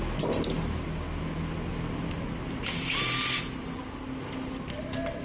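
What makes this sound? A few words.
impact driver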